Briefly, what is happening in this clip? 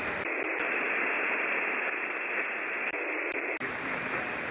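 Shortwave receiver on 40-meter single sideband giving a steady, loud rush of band noise with no readable voice: the calling station has faded down into the noise. A few faint clicks.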